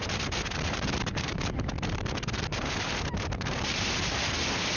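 Wind buffeting the microphone of a camera on a fast-moving motorboat, with the low rumble of the boat's engine and hull running underneath. About four seconds in, the crackling buffeting gives way to a steadier rushing hiss.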